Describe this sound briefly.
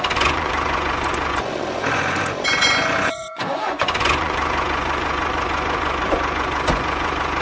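A tractor engine starts and runs steadily.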